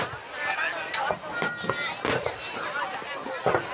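Aerial firework shells bursting in a string of sharp bangs, about five in four seconds, the loudest right at the start, over a crowd of people talking.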